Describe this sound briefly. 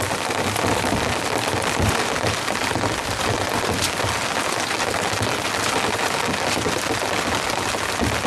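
Torrential rain, an extreme deluge: a steady, dense hiss of downpour with many sharp ticks of individual drops striking.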